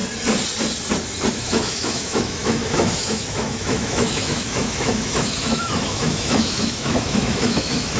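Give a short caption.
BR Standard Class 9F 2-10-0 steam locomotive no. 92212 working a train, its exhaust beats quickening as it gathers speed, over a steady loud hiss of steam escaping around the cylinders.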